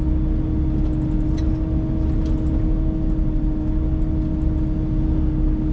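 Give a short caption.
Snowcat grooming machine driving steadily along a snow trail, heard from inside its cab: a constant low engine rumble with a steady, unchanging hum over it.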